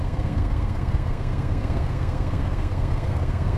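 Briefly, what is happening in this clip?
Motorcycle engine running steadily at cruising speed, a constant low drone mixed with wind and road noise.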